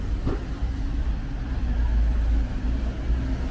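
Low, steady rumble of city street traffic, with a faint engine hum coming in about halfway through.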